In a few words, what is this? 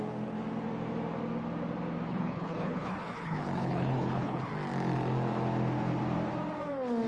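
race car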